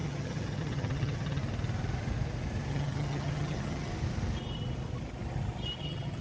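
Steady low rumble of street traffic, vehicle engines running.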